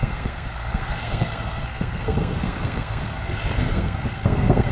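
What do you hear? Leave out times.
Diesel farm tractor engine working under load as it pulls a trolley heavily loaded with sugarcane, growing steadily louder as it comes closer.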